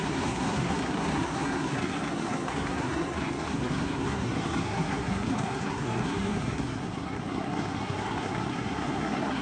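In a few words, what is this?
aircraft engine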